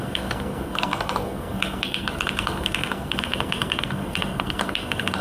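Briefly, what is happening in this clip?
Fast, continuous typing on an Axiom Studios Alais mechanical keyboard fitted with lubed and filmed Cherry MX Black linear switches, 67 g springs and PBT keycaps: rapid keystrokes one after another.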